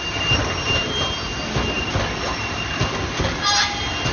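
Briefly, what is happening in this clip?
Welded wire mesh machine running.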